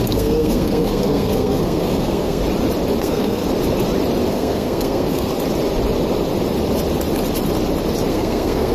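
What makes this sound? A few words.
ambient noise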